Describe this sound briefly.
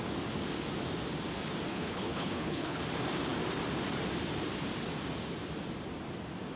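Ocean surf breaking on a sandy beach.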